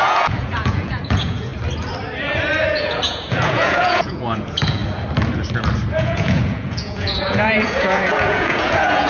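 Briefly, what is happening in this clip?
Live college basketball game heard from the stands of a gym: spectators talking, a basketball dribbling on the hardwood court, and a few short louder bursts of crowd noise.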